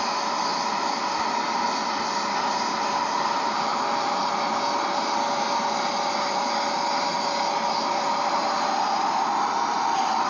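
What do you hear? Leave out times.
Portable carpet spot cleaner's suction motor running steadily, a constant whine over a hiss, as its hand tool sprays and draws cleaning fluid out of a carpet.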